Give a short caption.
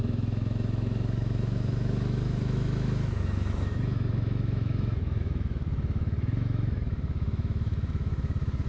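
Bajaj Dominar 400 motorcycle engine running under way off-road, its note rising and falling several times as the throttle changes.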